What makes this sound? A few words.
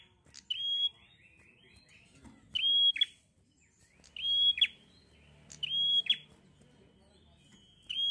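tailorbird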